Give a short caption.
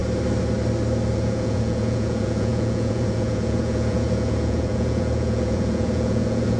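Light aircraft's engine and propeller droning steadily at cruise, heard from inside the cabin, with an unchanging pitch and level.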